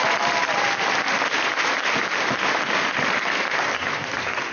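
Audience applauding a young solo dancer as she is announced and walks out, the clapping slowly dying away toward the end.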